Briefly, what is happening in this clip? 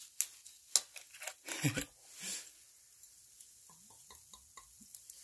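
Utensils and dishes being handled while eating: scattered clicks and light clatter.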